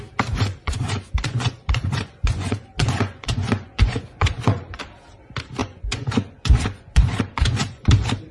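A golden retriever puppy pawing and scratching at a window pane: a quick run of sharp taps and scrapes, about three a second, with a short pause a little past the middle.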